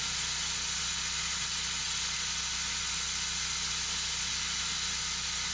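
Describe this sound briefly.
A sawmill's 30-horsepower Kohler engine running steadily at idle, with no change in speed.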